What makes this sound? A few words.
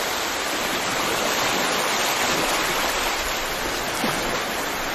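rain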